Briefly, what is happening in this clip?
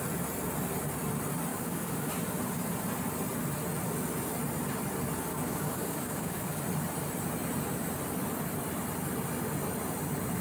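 Handheld laser welding machine running as it welds a steel seam: a steady, loud mechanical hum under an even hiss, unbroken throughout.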